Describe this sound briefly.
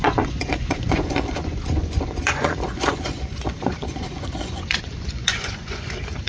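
Metal ladle and chopsticks clinking against a steel pan and ceramic bowls as soup is served and eaten.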